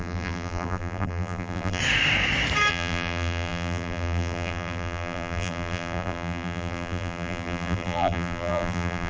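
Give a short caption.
Street traffic rumbling steadily.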